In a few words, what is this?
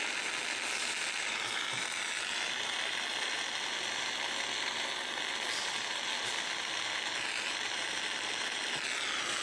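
torch, hammer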